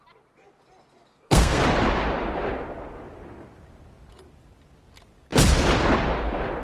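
Two shotgun blasts about four seconds apart, each a sudden loud bang that dies away in a long echo.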